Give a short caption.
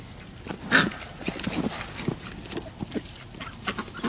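Goats, ducks and Kunekune pigs feeding on corn on the cob: many short crunching and knocking sounds.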